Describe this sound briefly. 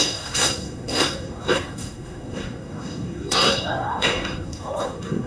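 A person biting and chewing crunchy food close to the microphone.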